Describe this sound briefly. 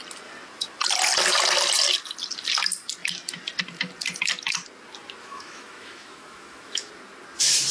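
Hand whisk beating egg whites and sugar in a glass bowl, with quick clicking and tapping of the wire whisk against the glass.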